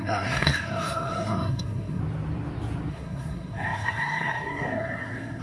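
Rooster crowing twice, each crow long and sagging slightly in pitch at its end, with a sharp knock about half a second in.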